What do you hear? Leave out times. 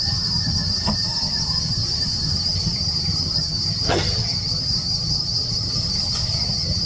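Forest insects droning steadily on one high pitch.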